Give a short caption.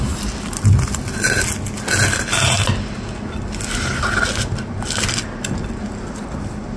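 Knife sawing through the crisp breadcrumb crust of a breaded fried egg and the toast under it: scattered crunches and crackles.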